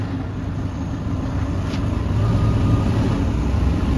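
2002 Toyota Tundra pickup's engine running as the truck reverses up to the garage, a steady low hum that grows louder as it comes closer.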